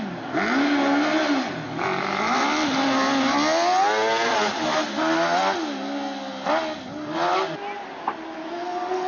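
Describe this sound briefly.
Small hillclimb race cars' engines revving hard through corners, one car after another. The engine note climbs and falls over and over as the throttle is opened and lifted.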